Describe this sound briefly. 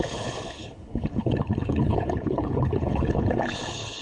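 Scuba regulator breathing heard underwater in a steady cycle.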